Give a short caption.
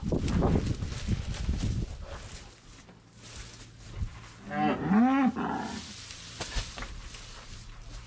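Cattle mooing.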